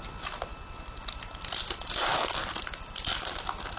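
Foil wrapper of a 2012-13 Fleer Retro hockey card pack being torn open and crinkled, in several crackling bursts, loudest about two seconds in.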